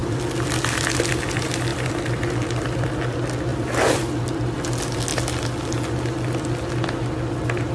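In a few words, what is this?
crunchy slime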